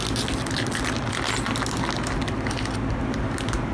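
Plastic Oreo cookie wrapper crinkling as it is pulled open by hand: a run of small, faint crackles and rustles that thin out near the end.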